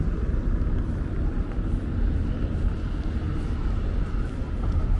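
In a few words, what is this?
traffic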